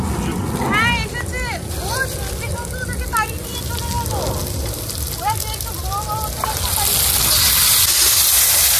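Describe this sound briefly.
A metal spatula stirs and scrapes onion-spice masala frying in a steel kadai over a gas burner, with clicks and scrapes against the pan over a sizzle.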